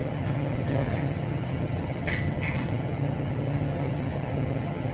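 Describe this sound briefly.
A steady low mechanical hum with constant noise under it.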